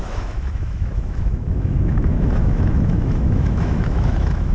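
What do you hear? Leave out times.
Wind rushing over the microphone of a camera carried by a skier moving downhill: a loud, even low rumble.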